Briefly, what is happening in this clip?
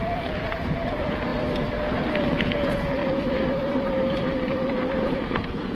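YT Decoy 29 electric mountain bike rolling down a dirt trail.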